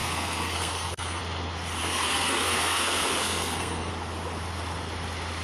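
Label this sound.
waves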